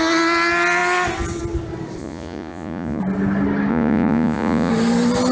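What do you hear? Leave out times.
Racing motorcycle engine at full throttle, its note climbing steadily as the bike accelerates.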